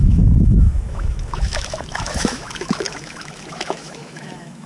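Low wind rumble on the microphone for about the first second, then scattered splashing and crackling as a hooked channel catfish is pulled out of the water onto a bank of dry leaves, fading toward the end.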